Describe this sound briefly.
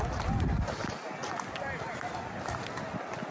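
Footsteps of a person running outdoors.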